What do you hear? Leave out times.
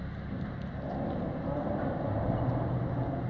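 Low, steady rumble of the docked ferry MV Virgen Peñafrancia IX's engines as its mooring line is being cast off.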